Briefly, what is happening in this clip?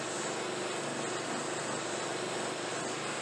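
Buffing machine running steadily, its spinning buffing wheels hissing as a dyed briar pipe bowl is worked against them.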